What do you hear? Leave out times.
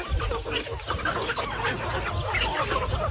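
A flock of chickens, hens and roosters together, clucking and calling steadily, with a few louder sharp sounds scattered through.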